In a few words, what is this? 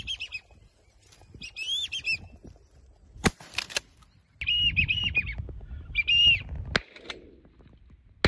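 shotgun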